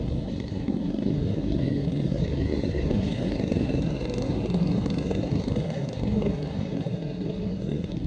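Twin engines of a giant-scale P-38 Lightning radio-control model idling steadily as the plane taxis on the grass.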